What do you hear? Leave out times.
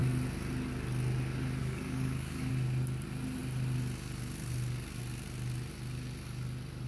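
Grasshopper Model 612 zero-turn mower running steadily as it is driven across the lawn.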